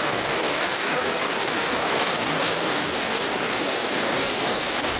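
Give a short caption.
River water rushing over rocks in shallow rapids, a steady watery noise.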